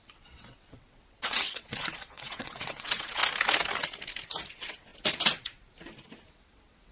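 A rapid clatter of small clicks and knocks, like small objects being handled, starting about one and a half seconds in and lasting about four seconds, with a few sharper clacks among it.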